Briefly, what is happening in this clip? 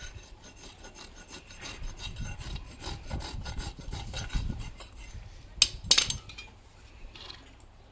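Farrier's rasp stroked repeatedly across the nail clenches and hoof wall, held flat against the hoof to file the clenches flush.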